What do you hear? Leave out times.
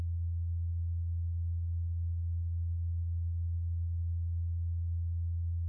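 A steady, deep electrical hum: one low tone that does not change.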